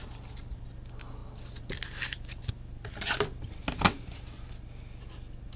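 Trading cards being slid into plastic penny sleeves and rigid top loaders: a few faint scraping swishes and light plastic clicks, the loudest about three and a half seconds in.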